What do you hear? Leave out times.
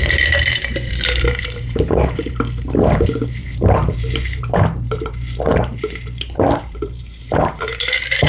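Close-miked chewing of a cheesy mozzarella corn dog: wet, sticky mouth clicks and squishes.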